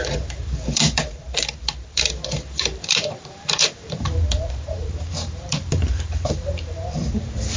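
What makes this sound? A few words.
LEGO bricks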